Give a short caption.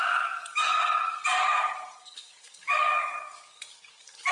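A dog barking.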